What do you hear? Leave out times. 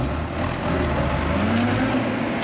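Mitsubishi ten-wheel dump truck's diesel engine running under load, revving up as the hydraulic hoist raises the loaded bed to tip out soil.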